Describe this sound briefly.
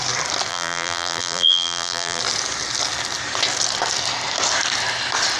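Mashed potatoes being stirred in a hot pot: a steady sizzle with scattered clicks and scrapes of the utensil against the pot.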